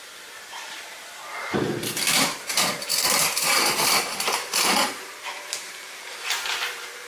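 Sheet-metal upper housing of a Land Rover Series oil bath air filter being worked loose and lifted off its oil cup: a run of metal scrapes and clanks starting about one and a half seconds in and lasting about three seconds, then a few lighter knocks.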